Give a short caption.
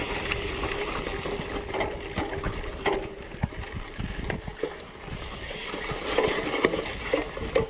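Wind buffeting the microphone while a gravel bike on 38 mm tyres rides fast over dirt, with a steady hum underneath.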